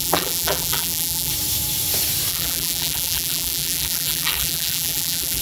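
Sauce of red beer and freshly added veal roast stock sizzling in a sauté pan while a spoon stirs it, with two sharp clinks of the spoon on the pan about half a second in and another around four and a half seconds.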